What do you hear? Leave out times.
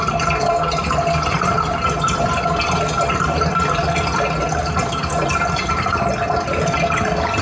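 Bathtub draining: water running steadily down through the open pop-up drain.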